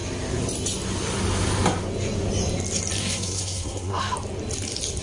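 Steady rushing noise of an airplane passing overhead, with a couple of short clicks about one and two seconds in.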